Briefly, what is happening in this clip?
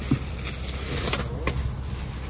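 Clear plastic protective film crinkling and rustling as it is pulled off car seats, with scattered sharp crackles of the stiff plastic.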